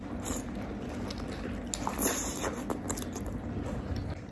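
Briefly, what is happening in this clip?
A person biting into crispy fried chicken coated in gulai sauce and chewing it, with crackly crunches of the coating.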